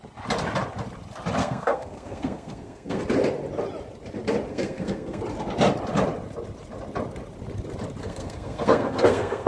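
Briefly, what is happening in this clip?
Heifers being unloaded from a cattle truck trailer: irregular knocks and bumps of hooves on the trailer floor and gate, with people's voices calling.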